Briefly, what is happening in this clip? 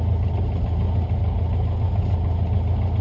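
Cessna 150's Continental O-200 four-cylinder air-cooled engine running with the propeller turning on the ground.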